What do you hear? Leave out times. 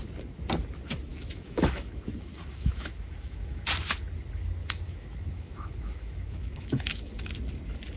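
Aluminium foil crinkling and rustling, with a knife clicking and scraping, as foil-baked potatoes are opened and cut. Scattered sharp clicks throughout.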